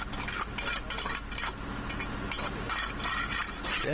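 Ivy and dry branches being torn out of a stone masonry wall by hand: irregular rustling and scraping, with light clinks of a hand tool against the stone.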